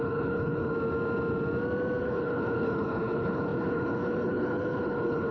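FPV cinewhoop drone's electric motors and ducted propellers running with a steady whine that rises slightly about one and a half seconds in.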